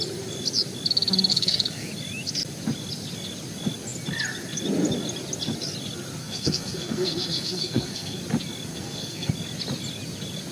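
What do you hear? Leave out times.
Wild outdoor ambience: many small birds chirping and calling in short bursts over a high, steady pulsing insect note.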